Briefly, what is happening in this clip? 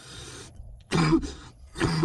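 A man coughing.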